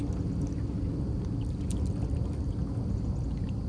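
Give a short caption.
Small lake waves lapping and gurgling against shoreline rocks over a steady low rumble of wind.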